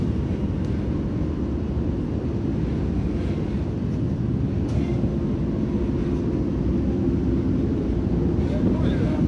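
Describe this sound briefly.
Eurotunnel shuttle train running through the Channel Tunnel, heard from inside a wagon: a steady low rumble with a held hum and occasional faint clicks.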